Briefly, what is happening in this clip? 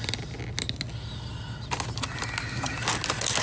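A stiff plastic blister pack and its card backing being cut with scissors and pulled apart by hand, with crinkling, crackling and tearing of the plastic.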